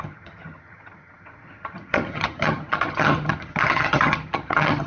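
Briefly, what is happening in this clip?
Hard plastic clicking and knocking as a washing machine's water inlet valve is pushed and worked back into its mount in the plastic top panel by hand.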